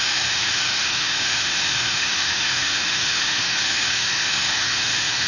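Air-acetylene turbo torch burning with a steady hiss as its flame heats a steel-to-copper joint toward brazing temperature.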